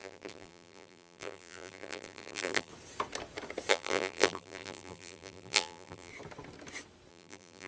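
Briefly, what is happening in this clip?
Scattered clicks, knocks and short mechanical whirs and rattles from a Sony SL-100 Betamax VCR's cassette housing being worked by hand. The housing is sticking, which the repairer puts down to dried-up lubrication.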